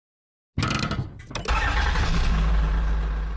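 An engine start: a short crank with a few clicks about half a second in, then the engine catches and runs with a deep, steady note that slowly fades out.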